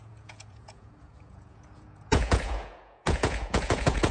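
Pistol fitted with a G Flex trigger firing rapidly: a short burst of shots a little after two seconds in, then, after a brief pause, a fast string of shots that is still going at the end.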